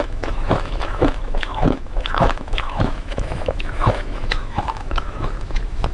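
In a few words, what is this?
chewing ice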